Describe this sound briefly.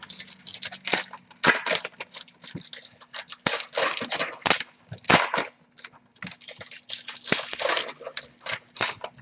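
Trading card packs and boxes being torn open by hand: wrappers crinkling and tearing in irregular bursts, with short pauses.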